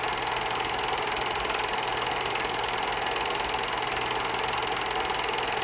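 Film projector running steadily: an even mechanical whir and fast clatter over a low, constant hum.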